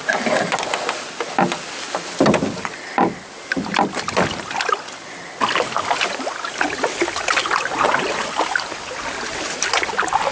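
Irregular knocks and bumps on the hull of a small solo canoe, with small water sounds, as a landing net and fishing gear are handled aboard. The knocks come thicker from about five seconds in.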